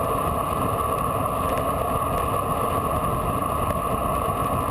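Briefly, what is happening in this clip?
Steady wind rush on the microphone of a camera riding on a bicycle descending a mountain road at speed, mixed with tyre noise on the asphalt.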